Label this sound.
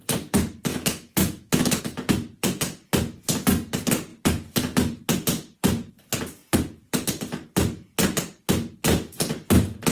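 tap shoes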